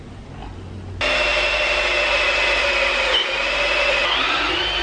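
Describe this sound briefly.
Cordless drill boring pocket holes into plywood through a pocket-hole jig.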